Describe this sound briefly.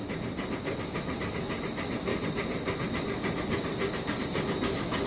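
A 760 mm narrow-gauge steam locomotive running toward the listener with a steady hiss of steam. It grows louder as it comes closer.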